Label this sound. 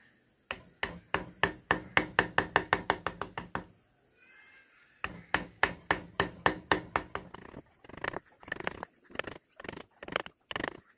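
carving chisel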